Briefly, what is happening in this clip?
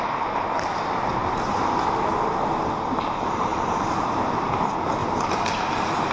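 Ice hockey play: skate blades scraping and carving the ice under a steady wash of rink noise, with a few sharp stick-and-puck clicks along the way.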